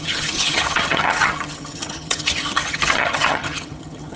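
Pages of a picture book being turned and handled: two spells of paper rustling with small clicks and knocks.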